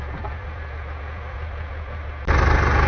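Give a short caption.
Backhoe loader's diesel engine running with a steady low drone.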